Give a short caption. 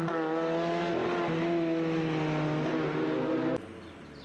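Ford Sierra rally car's engine at full throttle, its pitch climbing and dropping again and again as it shifts up and down through the gears.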